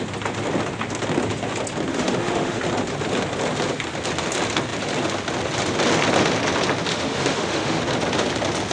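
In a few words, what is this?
rain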